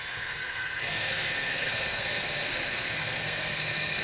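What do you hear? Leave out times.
Cordless drill driving a screw to fix a pipe strap.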